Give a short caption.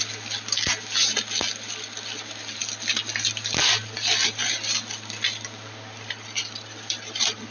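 Plastic bubble wrap crinkling and rustling as hands unwrap a product from its packaging, with several sharp clicks.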